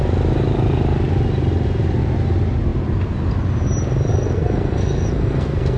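Motorbike and street traffic close by: small engines running, an unbroken low hum.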